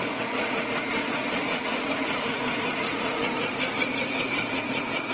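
Small horizontal boring mill with a 3-inch spindle, its boring bar cutting through the pinhole bore of a Caterpillar 950 Z-link on the first pass after touch-up welding. The cutter is chewing through weld spots and hard, fast-chilled spatter, which is hard on the cutter. It makes a steady machining noise with a fast, even pulse of about eight a second.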